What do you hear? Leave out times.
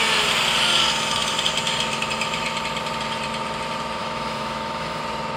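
Corded angle grinder cutting steel bar on a garden tractor frame.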